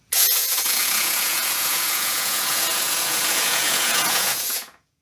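Mini cordless chainsaw, battery-powered with a brushed motor, cutting through a wooden board: a steady buzz of motor and chain biting into the wood with a thin high whine. It starts about a third of a second in and cuts off sharply near the end as the cut is finished.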